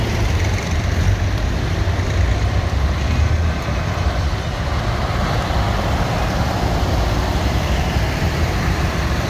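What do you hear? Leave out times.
Diesel engines of farm tractors (a Kubota, a John Deere and a Massey Ferguson) running as they drive past one after another.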